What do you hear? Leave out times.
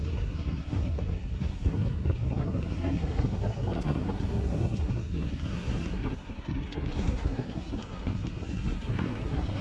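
Wind buffeting the camera microphone during a fast mountain-bike descent, with the tyres of a Santa Cruz Nomad rumbling over a dirt trail and scattered knocks and rattles as the bike hits bumps.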